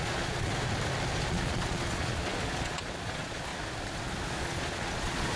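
Hail and heavy rain pelting a wooden deck and fence, a dense, steady clatter and hiss. One sharp tick stands out about two and a half seconds in.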